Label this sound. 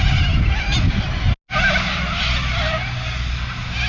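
car engine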